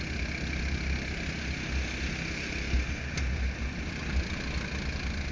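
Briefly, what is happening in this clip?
Racing kart engine running steadily at speed, heard from on board, with wind rumble on the microphone.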